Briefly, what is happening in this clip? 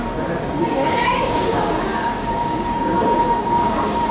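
Chatter of a crowd of onlookers on a railway platform, several voices at once.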